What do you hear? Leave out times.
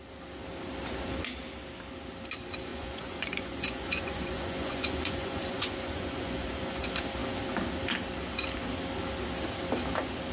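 Steady hum of the vertical lathe's machinery standing by.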